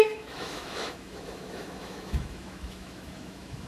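A woman calls out a name once, loud and short, at the very start. After it come quiet room noise, a faint steady hum from about two seconds in, and a soft low thump.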